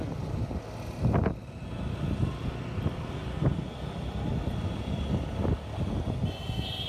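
Motorcycle running at low road speed, with its engine rumble and wind noise on the rider's microphone, broken by a few short knocks, the loudest about a second in. A thin high steady tone joins near the end.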